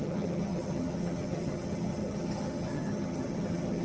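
Steady hum and hiss of a large sports hall, with faint indistinct voices.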